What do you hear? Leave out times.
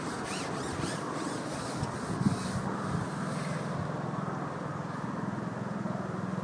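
Handling noise from a carbon fishing pole.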